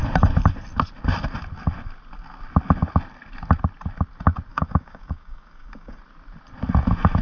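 Irregular knocks, taps and clatter of rod and gear being handled in a small fishing boat, during a fight with a hooked fish. The knocks come unevenly, several close together about half a second in and again near the end.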